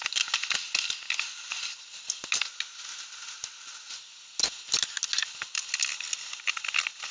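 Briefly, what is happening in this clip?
Handling noise from work on a plastic cooler: scattered clicks, taps and rustling as parts are fitted onto its lid.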